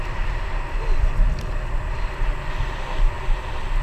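Wind buffeting a GoPro's microphone on a moving bicycle, a loud uneven low rumble, with the hiss of bicycle tyres rolling on asphalt underneath.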